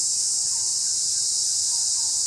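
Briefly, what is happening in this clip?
A steady, high-pitched insect chorus, droning without a break.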